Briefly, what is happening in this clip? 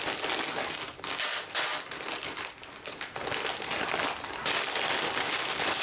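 Plastic postal mailer bag crinkling and rustling as it is handled and folded, with packing tape pulled off its roll and pressed on, giving a few sharp rasps among the crinkling.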